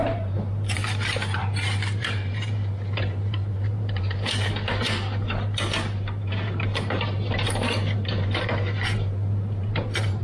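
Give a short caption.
Irregular plastic and metal clicks, taps and clatter as a CPU heatsink with its fan and plastic air shroud is handled and seated over the processor in an open Dell Optiplex 3020 SFF case. A steady low hum runs underneath.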